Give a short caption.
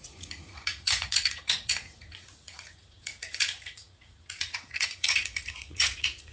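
Light, scattered clicks and rattles of a Burg Wachter Sapphire laminated steel padlock, with its plastic weather cover, being handled after it has been picked open. The clicks come in small clusters with short gaps between them.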